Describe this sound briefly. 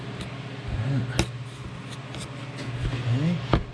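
A steady low hum, with scattered clinks and knocks of hand tools and metal parts being handled under a car.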